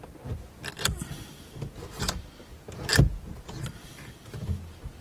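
Jaguar XKR instrument cluster being rocked and pulled out of the dashboard: a few sharp clicks and knocks, the loudest a little over three seconds in.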